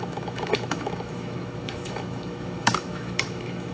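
Detonating cord being handled and knotted against a wooden tabletop: scattered small clicks and taps of cord and fingers, with a sharper tap a little under three seconds in and another shortly after, over a steady low room hum.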